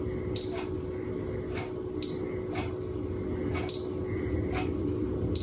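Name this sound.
hair curler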